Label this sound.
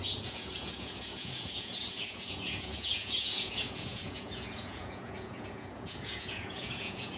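cockatiel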